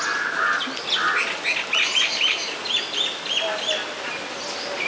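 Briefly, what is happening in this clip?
Birds chirping and calling repeatedly in short notes, with a few lower calls among them.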